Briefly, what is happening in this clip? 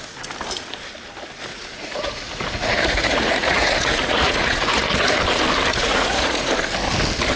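Specialized Enduro 29 mountain bike rolling down a dry dirt-and-rock trail.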